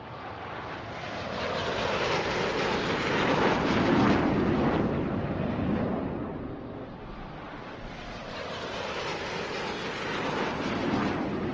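Two fighter jet fly-bys, each swelling up to a loud rushing pass and then dropping in pitch as it goes by. The first and louder pass peaks about three and a half to four and a half seconds in and the second about ten and a half to eleven and a half seconds in.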